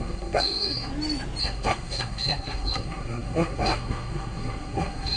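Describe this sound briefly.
Light clicks and knocks of microscope parts being handled and fitted together, with runs of short, high, repeated squeaks in the background.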